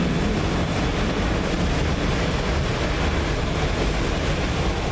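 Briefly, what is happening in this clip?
Steady rushing jet-engine noise from an airliner on its takeoff run, mixed with heavy rain.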